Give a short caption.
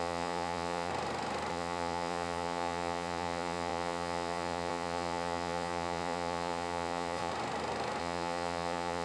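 Film projector running steadily: a constant mechanical whir with a fast, even clatter.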